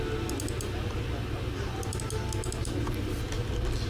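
Typing on a computer keyboard: a quick run of keystrokes about half a second in, then a longer run from about two seconds in, over a low steady hum.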